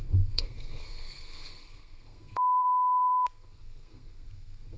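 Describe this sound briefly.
Wind rumbling on a camera microphone aboard a small boat, with heavy thumps and a rush of splashing water as a man falls overboard.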